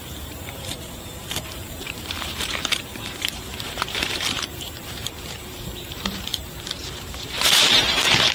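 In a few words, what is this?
wood chopping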